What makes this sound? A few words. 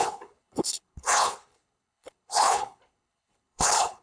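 breathing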